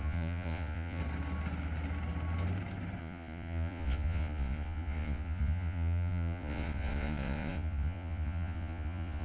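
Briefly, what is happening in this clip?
Turbo diesel engine of a 2006 John Deere CT332 tracked skid steer loader running hard, its pitch rising and falling over and over as the machine drives and works its bucket.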